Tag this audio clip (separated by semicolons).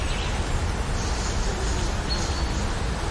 ambience; atmo; atmosphere; calm; day; field-recording; Finland; forest; insects; June; lakeside; no-Wind; quiet; summer; summer-cabin; warm